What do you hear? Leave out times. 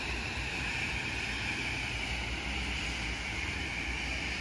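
Airbus A320 airliner's jet engines running at idle as it taxis, a whine over a low rumble.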